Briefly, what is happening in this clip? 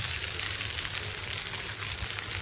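Fish frying on a hot flat-top grill: a steady sizzle with fine crackling throughout.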